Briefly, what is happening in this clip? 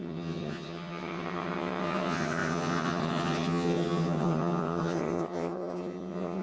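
Rally car engines at full throttle, the engine note climbing through each gear with quick breaks at the upshifts, as a series of cars pass one after another.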